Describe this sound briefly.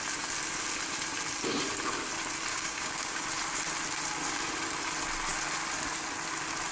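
Cheese frying and sizzling in a hot frying pan.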